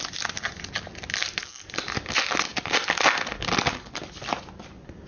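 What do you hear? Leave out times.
Foil trading-card pack wrapper being torn open and crinkled as the cards are slid out.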